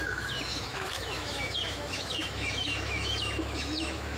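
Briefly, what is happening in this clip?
Domestic pigeons cooing with low, repeated notes among many small birds chirping throughout.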